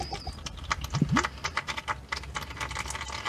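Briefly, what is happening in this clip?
Used engine oil dribbling from the oil filter mount into a drain pan: faint, irregular drips and ticks.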